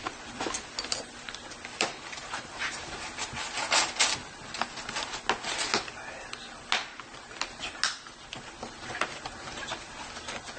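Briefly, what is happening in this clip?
Plastic pry picks scraping along the seam of a Kindle Fire HD's back cover, with scattered clicks and a few sharp snaps as the cover's retaining clips pop loose.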